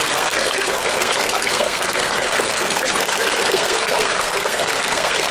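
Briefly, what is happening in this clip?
Steady rushing of running water, like a stream, with no other sound.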